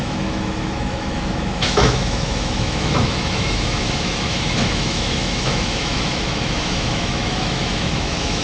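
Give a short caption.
Siemens C651 metro train heard from inside the car: a steady low rumble with faint steady tones as it runs slowly into the station and stops.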